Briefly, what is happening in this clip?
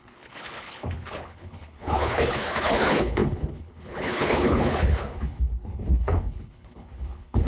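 A plastic dust-collector barrel being slid across the floor and pushed back into place under the cyclone lid: spells of scraping and rumbling, with a few knocks as it is moved and seated.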